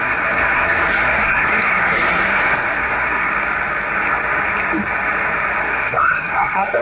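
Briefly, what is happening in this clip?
Shortwave receiver hiss from an ICOM IC-745 HF transceiver on 40-metre lower sideband.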